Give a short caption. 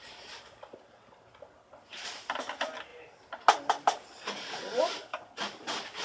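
Screwdriver turning screws out of the plastic top housing of a Philips HD92XX airfryer: irregular bursts of clicking and scraping as the blade works the screw heads.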